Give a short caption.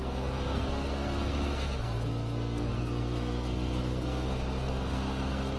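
Motorcycle engine running steadily as the bike rides along.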